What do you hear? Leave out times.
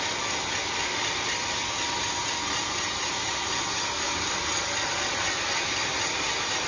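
Homemade bandsaw sawmill running, a steady mechanical noise.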